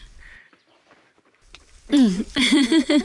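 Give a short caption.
Women's voices, laughing and talking.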